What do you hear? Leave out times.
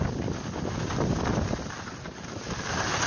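Wind rushing over the microphone of a camera moving downhill on skis, mixed with the hiss of skis sliding on packed snow.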